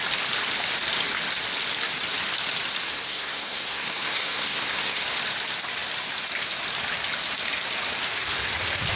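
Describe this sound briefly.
Heavy tropical downpour, a steady hiss of rain falling on the ground, roofs and trees.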